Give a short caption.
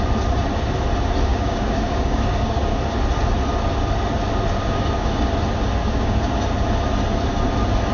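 Steady background machine hum: a low, even rumble with a couple of faint steady tones above it, unchanging throughout.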